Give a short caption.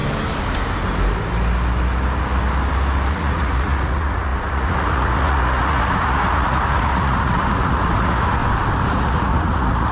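Steady road noise of a car driving at speed: tyres on tarmac with engine hum.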